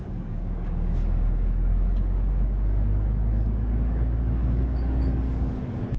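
Diesel engine of a MAN semi-truck running steadily under way, heard from inside the cab as a continuous low drone with road noise. Its tone edges slightly upward through the middle, and the sound drops away suddenly about six seconds in.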